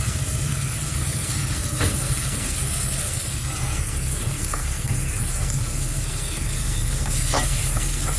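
A steady low hum, with a few light knocks of the steel mixer jar against a steel pot, about two seconds in and again near the end, as ground masala paste is scraped into it.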